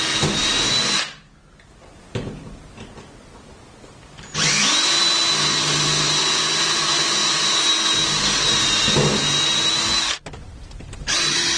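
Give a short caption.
Cordless drill boring 1/8-inch pilot holes into metal diamond plate.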